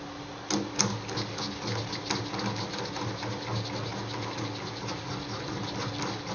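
Hand tool turning a screw into the metal mixing head of a GDI spray gun: a rapid, uneven run of small metal clicks and scrapes starting about a second in, with a louder rasp near the end.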